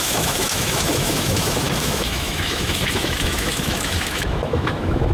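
A fish fillet sizzling in a frying pan, a steady spitting hiss, with a couple of sharp clicks from the spatula against the pan. The sizzle drops away about three-quarters of the way through.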